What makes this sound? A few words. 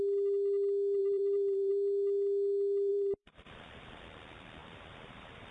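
test tone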